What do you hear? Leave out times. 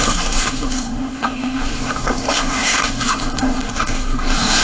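Foil trading-card pack wrapper being torn open and crinkled by hand, in short scattered rustles.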